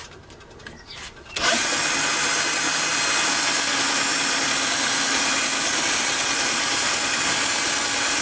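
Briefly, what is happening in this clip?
Powered toolpost drill built from a Machifit spindle set, drilling holes in aluminium pipe on a mini lathe.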